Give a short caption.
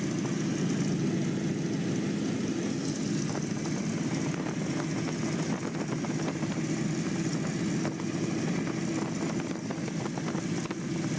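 1929 Ford Tri-Motor's radial piston engines droning steadily with their propellers turning, heard from inside the cabin on the approach to landing.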